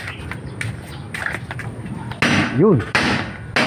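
Two loud hammer blows on metal, about a second and a half apart.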